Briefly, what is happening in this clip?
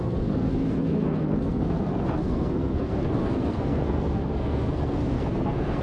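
Yamaha EX Sport WaveRunner's 1049 cc three-cylinder four-stroke TR-1 engine running steadily underway, with heavy wind buffeting the microphone and water rushing past the hull.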